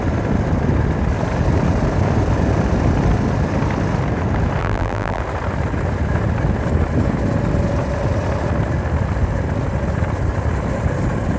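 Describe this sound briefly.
Four-stroke engine of a home-built motorized bicycle chopper running steadily under way through its fibreglass-packed muffler, mixed with wind rushing over the handlebar camera.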